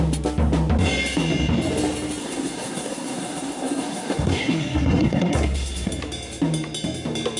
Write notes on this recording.
Trio Slučaj sestavljajo Urban Kušar, Francesco Ivone in Matjaž Bajc.